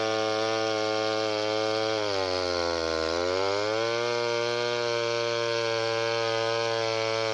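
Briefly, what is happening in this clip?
Stihl chainsaw running at high revs while ripping a coconut log lengthwise.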